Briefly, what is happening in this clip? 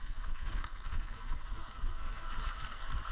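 Mountain bike descending a dirt forest singletrack: constant rattle and clatter from tyres over roots and stones and from the bike, with low wind rumble on the microphone.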